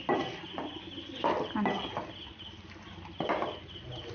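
Wooden spatula stirring thick chicken masala in a nonstick pan, scraping the pan with three sharp knocks spread over a few seconds.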